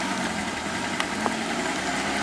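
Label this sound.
vehicle engine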